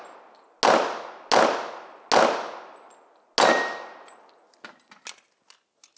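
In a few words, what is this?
pistol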